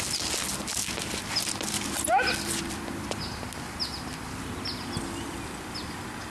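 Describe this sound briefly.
A thrower's shoes stepping and scuffing on a concrete throwing circle.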